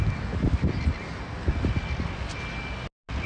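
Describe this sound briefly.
A vehicle horn sounds on a busy city street: a short toot.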